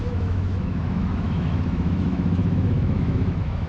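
Low rumble of a motor vehicle engine running, louder in the middle.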